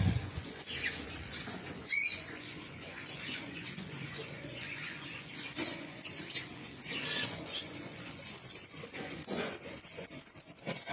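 Aviary budgerigars and lovebirds chirping: scattered short high-pitched chirps that turn into a dense, rapid chatter for the last few seconds.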